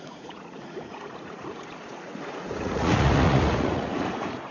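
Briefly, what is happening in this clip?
Small surf waves washing over wet sand in the shallows, with wind on the microphone.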